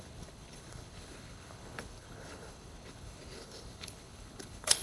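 Wooden stir stick scraping and smearing two-part epoxy around the inside of a heated hand grip: a faint, soft scratching. Two sharp clicks near the end.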